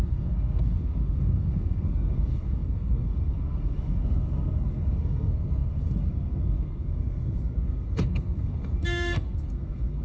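Steady road and engine rumble inside the cabin of a moving car. Near the end, a click and then a short single honk of a car horn.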